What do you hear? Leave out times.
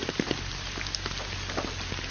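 Steady rain falling on a wet asphalt road, with many separate drop hits over an even hiss and a low rumble underneath.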